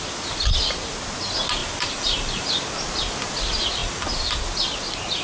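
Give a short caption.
Birds chirping over and over in the background, with sharp metal clicks and clinks of a hand ratchet and socket working the timing-chain guide bolts.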